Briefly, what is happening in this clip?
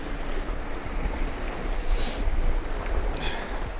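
Wind buffeting the microphone with a steady low rumble, over small waves lapping against a rocky shoreline.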